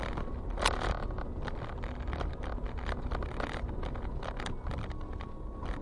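Engine and road noise of a vehicle moving slowly, heard from inside the cabin: a steady low rumble with irregular clicks and knocks, the strongest about half a second in.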